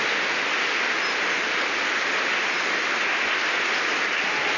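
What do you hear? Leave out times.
Audience applauding steadily after a choral performance, with a few voices calling out faintly over the clapping.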